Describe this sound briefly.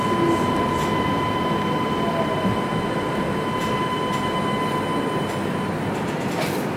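Yokohama Seaside Line 2000 series rubber-tyred automated guideway train heard from inside the car as it slows into a station: a steady high inverter whine over rolling rumble.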